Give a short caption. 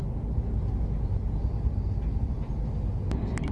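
Steady low rumble of the Transwa Prospector's diesel railcars running.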